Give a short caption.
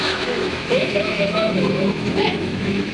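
A motor vehicle's engine running loudly and steadily, its pitch wavering up and down a little.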